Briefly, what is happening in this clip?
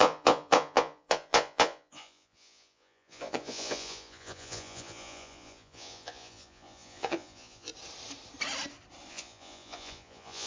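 PVC drain pipe and fittings being handled and fitted together: scattered knocks, clicks and scrapes of plastic.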